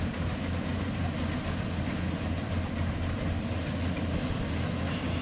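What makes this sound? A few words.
combine harvester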